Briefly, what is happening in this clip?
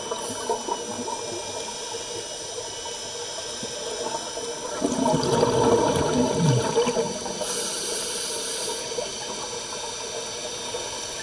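Scuba diver breathing through a regulator, heard underwater: exhaled bubbles gurgle out in three bursts over a steady underwater hiss.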